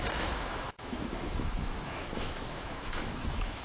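Low, steady background noise with a few faint, light clicks about three seconds in. The sound cuts out completely for a moment about a second in.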